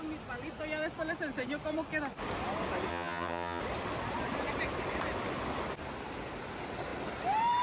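Shallow creek water running steadily over rocks. A voice is heard in the first two seconds, and a long, high-pitched call from a person begins near the end.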